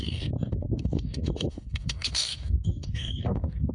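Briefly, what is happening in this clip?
Arctic terns calling while they dive at an intruder to defend their nests: repeated short, high, hooked calls and two longer harsh screams, over a steady low rumble.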